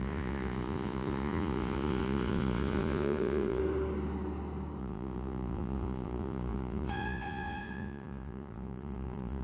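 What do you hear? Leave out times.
Heavy diesel six-wheel tipper truck driving past close by.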